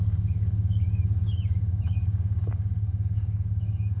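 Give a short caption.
Truck engine idling steadily: a deep, even hum with a fast pulse.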